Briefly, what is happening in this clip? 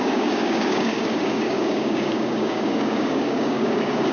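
A pack of NASCAR Whelen Modified Tour race cars running at speed, their V8 engines merging into one loud, dense, steady drone.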